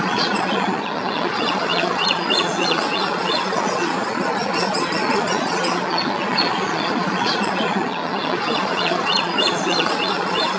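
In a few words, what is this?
songbird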